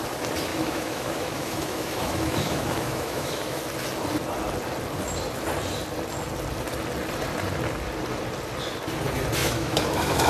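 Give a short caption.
Noodles sizzling steadily in a hot wok as they fry in their sauce.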